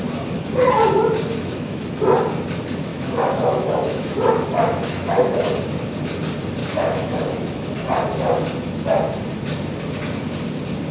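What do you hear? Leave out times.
Dogs barking and yipping off camera in a run of short, irregular barks, over a steady low hum.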